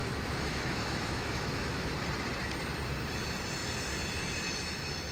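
Norfolk Southern freight train rolling away as a steady rumbling noise that slowly fades, with faint steady high-pitched tones coming up in the second half.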